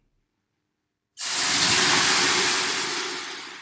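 Water thrown onto the hot stones of a sauna heater, flashing into steam: a sudden loud hiss about one and a half seconds in that slowly dies away.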